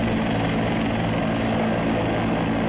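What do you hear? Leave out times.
Helicopter running on the ground with its main rotor turning: a loud, steady rotor and turbine sound with a constant low hum.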